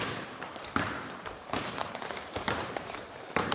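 A basketball bouncing on an indoor court among players' footfalls, with several short high sneaker squeaks on the floor.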